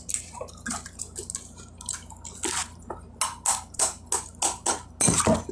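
A metal spoon tapping on the shell of a balut duck egg to crack it: a run of about eight sharp taps, roughly three a second, the last one loudest. Before them come faint, scattered crackles of eggshell being peeled.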